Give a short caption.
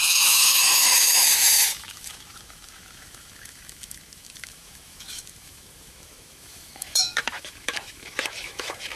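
Hot chocolate stirred with a spoon in an enamel camping mug.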